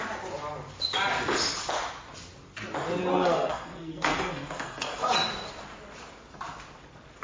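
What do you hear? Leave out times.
Table tennis ball being hit by bats and bouncing on the table, sharp clicks at irregular intervals, with people talking throughout.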